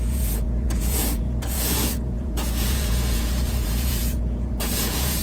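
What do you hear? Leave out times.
Angled paintbrush stroking paint onto a ribbed wall: repeated scratchy swishes of the bristles, broken by short pauses as the brush lifts. A steady low hum runs underneath.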